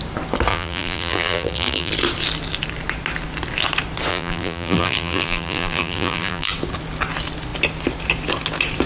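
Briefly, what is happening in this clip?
Close-miked biting and chewing of roast pork knuckle, its crisp crackling skin crunching in sharp, irregular crackles, with a faint steady hum underneath.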